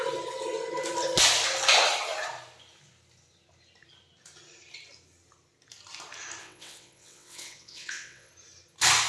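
Water rushing and splashing for about three seconds, then dropping to quieter, scattered splashes. A sudden loud burst comes about nine seconds in.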